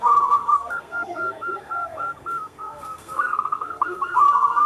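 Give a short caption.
Zebra dove (perkutut) cooing: repeated phrases of rapid staccato trilled notes.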